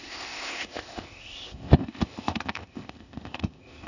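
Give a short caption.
Knife clicks and scrapes on a plastic cutting board as rockfish are cleaned and gutted.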